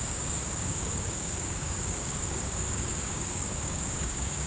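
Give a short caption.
Insects chorusing in a steady, unbroken high-pitched drone, over a low, even rumble.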